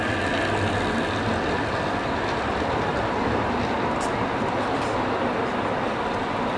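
Steady rushing noise with a low, uneven rumble underneath, with no distinct knocks or calls.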